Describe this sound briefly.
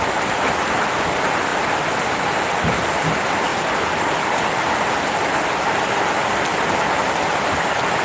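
Steady rain falling, a continuous even hiss.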